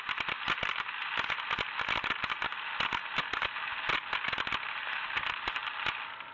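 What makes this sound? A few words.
airsoft gun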